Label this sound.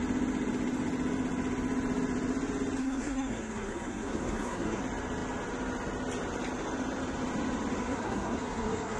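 embroidery machine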